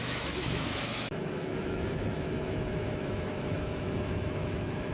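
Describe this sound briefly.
Small engine of a riding garden tractor running as it is driven.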